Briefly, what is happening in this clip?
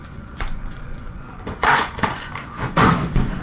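Hockey card packs and a cardboard blaster box being torn open and handled.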